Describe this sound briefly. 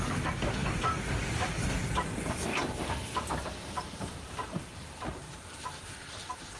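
BR Standard Class 2MT 2-6-0 steam locomotive running light at low speed, hissing steam and clicking and clanking as its wheels and motion work over the track.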